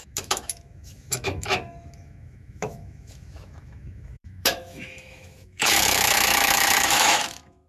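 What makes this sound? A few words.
impact wrench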